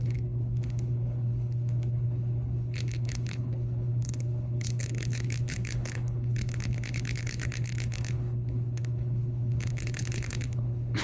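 Dip-powder fingernails tapping and clicking against each other in quick runs of sharp clicks, several bursts with short pauses between.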